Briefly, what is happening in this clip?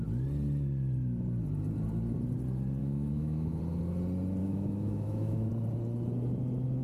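Kawasaki Z900's inline-four engine running under way.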